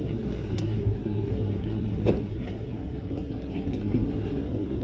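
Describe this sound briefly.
Road traffic and a tram on a city street: a steady low rumble of passing vehicles.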